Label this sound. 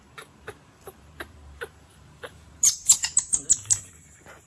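monkey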